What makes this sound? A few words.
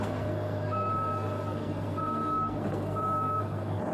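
track loader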